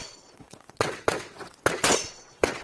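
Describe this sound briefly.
Rapid pistol fire from a shooter running an IPSC course of fire: about twenty sharp shots, mostly in quick pairs and triples with short breaks between groups as the shooter moves.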